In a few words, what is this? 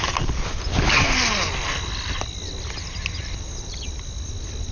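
fishing reel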